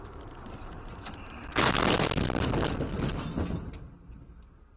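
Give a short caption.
A car's steady road and engine noise heard from inside the cab.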